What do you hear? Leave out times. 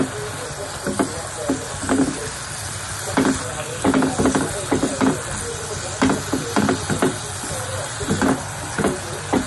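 A spatula stirring and scraping drumstick pieces and grated coconut around a nonstick frying pan, in irregular clusters of short knocks, over a steady sizzle of the frying.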